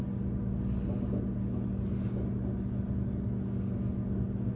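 A steady low hum runs throughout, under faint fiddling sounds of small metal parts of a folding knife handled by fingers. A single light click comes near the end.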